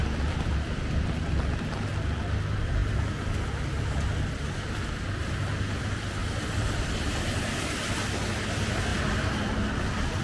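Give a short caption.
Wet city street traffic: cars passing on rain-soaked pavement, their tyre hiss swelling and fading over a steady low rumble of engines.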